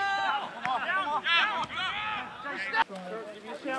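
Men's voices calling and shouting out, the words unclear, with one sharp knock about three seconds in.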